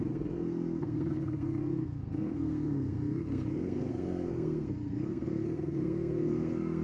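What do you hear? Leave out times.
Motorcycle engine running continuously while riding.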